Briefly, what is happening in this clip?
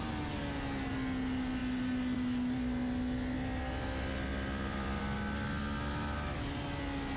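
Kawasaki Ninja 400's parallel-twin engine running hard at racing revs, heard from onboard over a steady rush of wind.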